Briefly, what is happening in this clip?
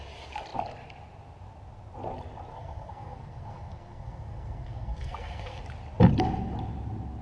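Several canoe paddle strokes splashing and dripping inside a corrugated steel culvert.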